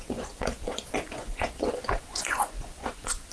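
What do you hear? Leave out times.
A person biting into and chewing cinnamon rolls: a steady string of small mouth clicks and smacks with a few sharper crunches.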